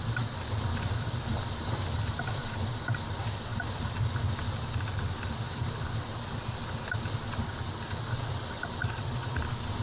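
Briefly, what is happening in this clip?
Maruti Suzuki Vitara Brezza crawling over a rough dirt-and-gravel track: a steady low rumble with scattered sharp clicks and knocks from the stony surface.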